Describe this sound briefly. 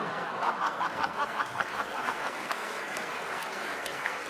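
Studio audience applauding and laughing in response to a punchline, a dense steady patter of many hands clapping.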